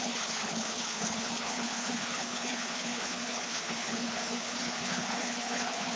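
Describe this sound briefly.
Small gasoline engine driving a forage chopper at speed while its blades shred dry stalks fed into it, a steady hum over a dense hiss. The engine's pitch sags briefly now and then as bundles go in and load it.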